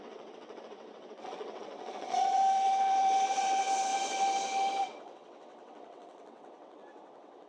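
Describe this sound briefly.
Narrow-gauge steam locomotive whistle.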